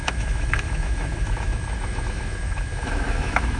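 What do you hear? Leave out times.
Bachmann 57XX pannier tank model locomotive running along the model railway track.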